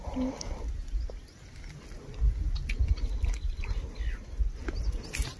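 Wind gusting on the microphone, coming in uneven swells, with a short voice-like sound about half a second in and a few light clicks, the sharpest near the end as a spinning rod is cast.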